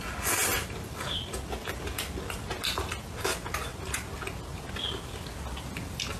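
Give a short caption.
A person eating close to the microphone, biting and chewing a plate of spicy chicken feet and potatoes. The chewing comes with irregular mouth clicks and smacks.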